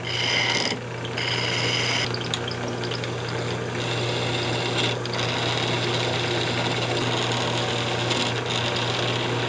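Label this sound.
wood lathe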